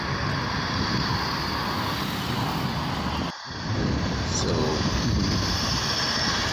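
Steady road traffic noise from cars driving past. The noise cuts out briefly about halfway through.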